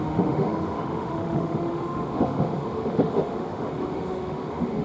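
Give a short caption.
London Underground 1973 Stock train running at speed, heard inside the carriage: a constant rumble with a steady hum and irregular clicks and knocks from the wheels on the track.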